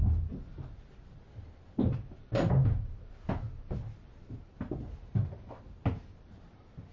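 Irregular wooden knocks and thumps of a timber bed-base frame bumping against a bus doorway and floor as it is carried in, the loudest knocks about one and a half to two and a half seconds in, then lighter knocks.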